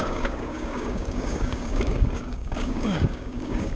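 Mountain bike rolling fast over a dirt trail: a steady rumble of tyres on dirt, with the bike rattling and knocking over bumps and wind rushing over the handlebar-mounted camera microphone.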